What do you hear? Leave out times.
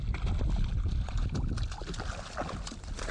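Water splashing and sloshing as a rubber-mesh landing net is swept through shallow bay water and lifted out with a fish thrashing inside, in a run of short, irregular splashes. A low wind rumble on the microphone runs underneath.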